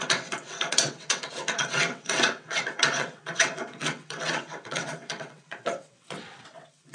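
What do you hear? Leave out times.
Stainless steel side-stream filter canister being twisted on its threaded brass cap: a dense run of rasping, grinding scrapes of metal on metal.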